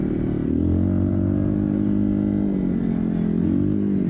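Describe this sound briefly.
Yamaha Grizzly ATV engine revving up and down repeatedly as it is ridden.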